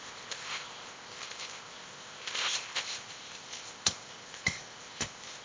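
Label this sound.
knocks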